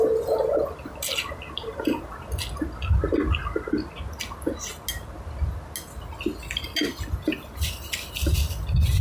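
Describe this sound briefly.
A person eating spicy chicken noodle soup close to the microphone: slurping from a spoon and chewing, with many small irregular clicks and wet mouth sounds.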